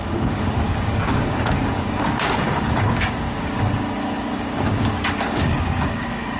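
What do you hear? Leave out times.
Refuse lorry running at the kerb while black wheelie bins are loaded onto its Terberg OmniDex rear bin lifts: a steady engine hum under repeated knocks and clatters of plastic bins being hooked on, tipped and set down.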